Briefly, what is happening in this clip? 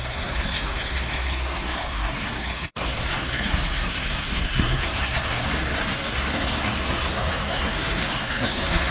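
Water from a stone waterfall spout trickling and splashing steadily into a garden pool.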